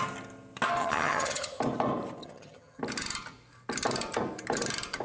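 Hand ratchet clicking in about six short strokes as the bolts of a pickup's front brake caliper are tightened, with a brief metallic ring about half a second in.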